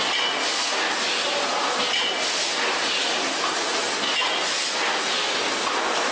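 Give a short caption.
Vertical form-fill-seal granule packing machine with its weigher running.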